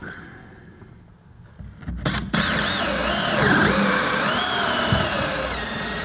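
Cordless drill held up against the underside of a wooden boat hull, spinning up about two seconds in and running with its whine wavering up and down in pitch as the trigger is worked.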